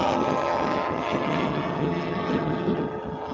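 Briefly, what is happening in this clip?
Giant-scale RC aerobatic airplane flying past, its engine and propeller running in a steady drone.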